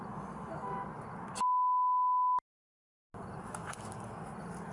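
A loud, one-second, single-pitch bleep tone dubbed over the audio, the kind used to redact spoken words. It is followed by a stretch of dead silence where the sound track is cut out, then a faint outdoor background hiss, and a second bleep begins right at the end.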